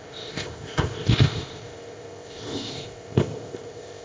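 A few sharp knocks and thumps picked up by a microphone being handled at a table, the loudest about a second in and another sharp one near the end, with a faint rustle between them.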